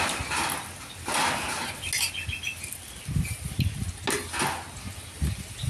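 A metal spoon scraping and clinking on a plate of rice while someone eats, with two sharp clinks, about two seconds in and again about four seconds in.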